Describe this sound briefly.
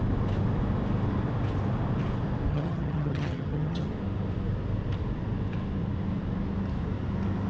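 Steady low hum of a running engine or machine outdoors.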